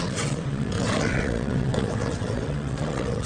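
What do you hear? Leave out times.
Hand-milking a cow into a steel bucket of frothy milk.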